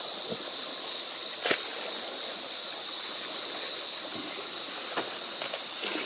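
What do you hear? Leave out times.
Steady high-pitched chorus of insects, with scattered small splashes and trickling of pond water as algae is pulled out by hand.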